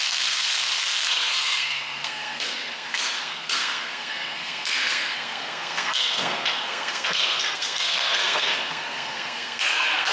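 Shop tool noise during a truck teardown. A steady hiss runs for about the first two seconds, then gives way to a string of irregular metal knocks and short bursts of tool noise.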